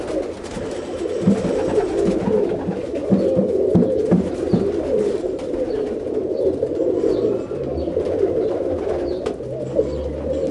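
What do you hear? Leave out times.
A flock of domestic roller pigeons of the Bijeljina/Janja type cooing together in a continuous overlapping chorus. A few brief sharp clicks stand out here and there.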